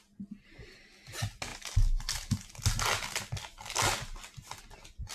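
Plastic trading-card pack wrapper crinkling as it is handled, in a dense run of rustles that builds up and is loudest a little past the middle.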